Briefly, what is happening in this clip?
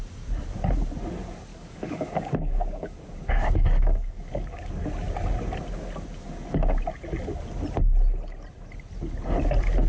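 Kayak paddling on calm water.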